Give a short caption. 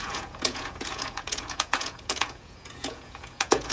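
Food sizzling in a nonstick wok.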